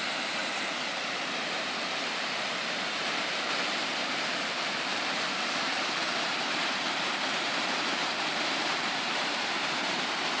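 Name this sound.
river weir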